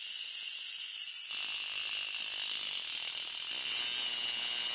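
Compressed air at 40 psi hissing steadily through a homemade water spark plug fitting. About one and a half seconds in, the air compressor kicks on and keeps running under the hiss.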